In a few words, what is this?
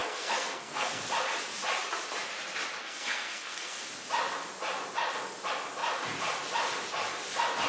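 dog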